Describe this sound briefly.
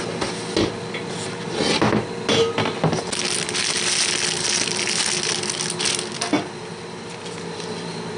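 Objects being handled by hand: a string of irregular clicks and knocks, with two spells of rustling like packaging being moved. A faint steady hum sits underneath.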